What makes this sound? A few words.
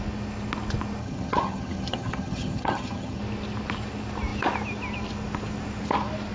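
tennis racket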